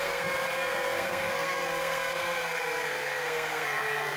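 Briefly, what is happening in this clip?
Seven-inch FPV quadcopter (iFlight Chimera 7 Pro) in flight, its motors and propellers making a steady whine.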